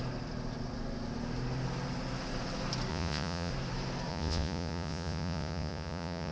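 Ford four-wheel-drive truck's engine running steadily while the truck drives through snow, heard from inside the cab. A few short clicks come in around the middle.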